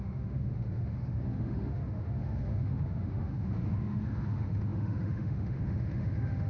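Motorcycle engines running at low speed, a steady low rumble.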